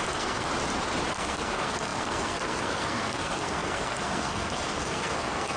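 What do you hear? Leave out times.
Steady rain falling, with scattered sharper drop taps; the rain gradually eases and grows quieter.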